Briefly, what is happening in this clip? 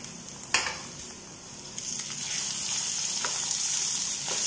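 Ginger, garlic and green chillies sizzling in hot oil with fried onions in a wok, stirred with a wooden spatula.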